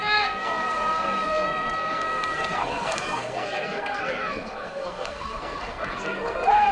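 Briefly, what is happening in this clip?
Distant players' voices and calls on an open field.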